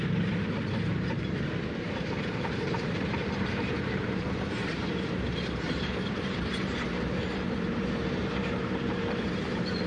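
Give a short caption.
Caterpillar 345B L tracked excavator's diesel engine running steadily under working load as it digs.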